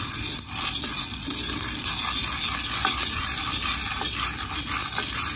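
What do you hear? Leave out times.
Wooden spoon stirring coffee beans as they roast in an enamelled pot, the beans rattling and scraping against the pot in a steady stream of small clicks.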